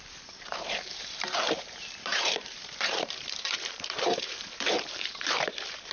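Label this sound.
ladle and pan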